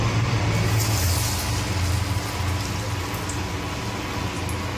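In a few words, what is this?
hum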